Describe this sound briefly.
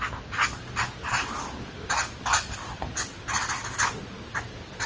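Green Sharpie marker writing on a pad of pink sticky notes.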